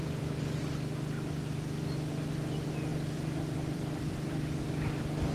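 A motor running steadily in the background: a low, even, pitched hum that does not change.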